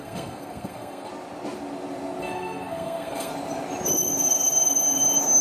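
Series 115 electric multiple unit rolling slowly into a station, its cars rumbling and humming past. About three and a half seconds in, a high-pitched squeal starts and holds for about two seconds as the train brakes to a stop.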